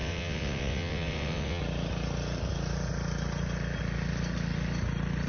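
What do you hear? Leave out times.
The small engine of a 1973 Snapper snowblower running steadily, clearing snow.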